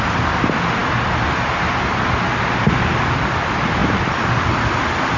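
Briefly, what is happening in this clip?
Road traffic: a steady rumble of cars on a multi-lane road.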